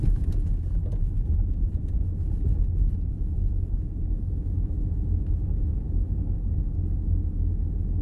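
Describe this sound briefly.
Car interior noise while driving on snow-covered streets.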